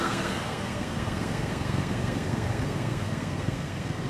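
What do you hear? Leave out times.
Steady outdoor background noise.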